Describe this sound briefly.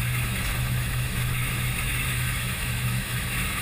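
Freight train of covered hopper and tank cars rolling past at steady speed: a continuous low rumble of wheels on rail.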